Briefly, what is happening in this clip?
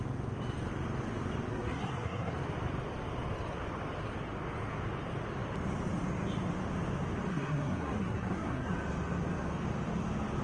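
Steady outdoor city traffic noise: a continuous low rumble of distant road traffic, with a few faint, brief high sounds.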